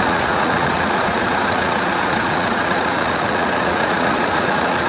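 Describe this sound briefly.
Level crossing warning alarm sounding steadily while the barrier is down and the red lights flash.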